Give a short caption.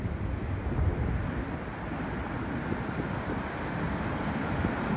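Jet engine rumble of an Airbus A380 landing, with wind buffeting the microphone.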